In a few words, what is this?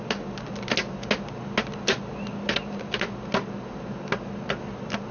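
rubber band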